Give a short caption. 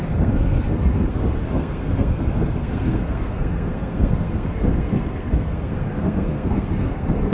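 Wind buffeting the microphone over a steady outdoor background, with faint voices in the distance.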